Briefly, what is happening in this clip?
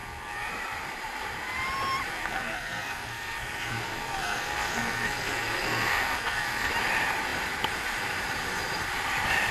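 Wind rushing steadily over the microphone of an action camera held on a selfie stick in flight on a tandem paraglider.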